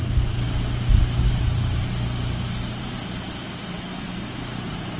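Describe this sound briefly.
Steady low mechanical hum of background room noise.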